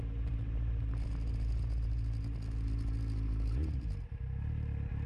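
Motorcycle engine running steadily as the bike rides along, its note dipping briefly and picking up again about three and a half seconds in. A hiss rides over it through the middle.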